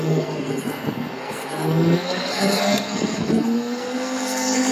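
A steady mechanical hum from the ETI bucket truck's power system as its start/stop–DC pump and 2-speed toggles are worked. It comes on twice briefly, then a higher tone starts about two and a half seconds in, steps up in pitch and holds steady.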